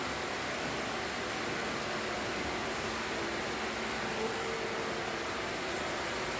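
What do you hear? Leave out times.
Steady drone of a sawmill's breakdown saw line and log-handling machinery running, with a few light knocks.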